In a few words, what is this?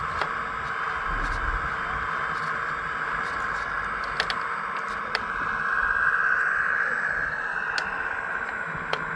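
RC model machine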